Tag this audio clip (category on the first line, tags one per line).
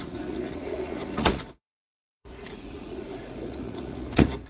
Sound effects > Objects / House appliances
patio
Phone-recording
foley
door
slide
open
close